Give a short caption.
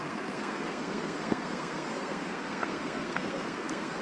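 Steady rush of a small river's flowing water, with a few faint clicks.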